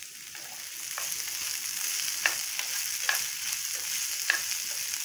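Chopped okra and peanuts frying in oil in an open nonstick pan: a steady sizzle that grows about a second in, with four sharp clicks scattered through it.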